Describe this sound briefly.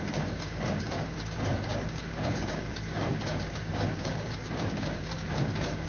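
Claas Markant 40 small square baler working in hay: a dense, steady mechanical clatter from the pickup and baling mechanism, over a tractor engine running steadily under load.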